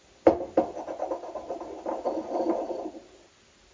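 A pestle knocks once into a small white mortar, then grinds and scrapes around the bowl for about three seconds, crushing half a tablet to powder.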